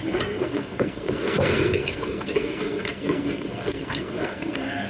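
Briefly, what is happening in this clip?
Close-miked chewing of crispy fried chicken salad.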